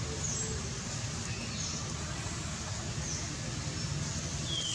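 Steady low hum of distant road traffic, with short, high, descending chirps repeating every second or so; the two loudest chirps come near the end.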